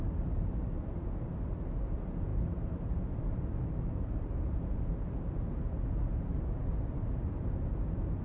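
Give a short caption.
Car driving at motorway speed, heard from inside the cabin: a steady low rumble of tyre and road noise with wind, unchanging throughout.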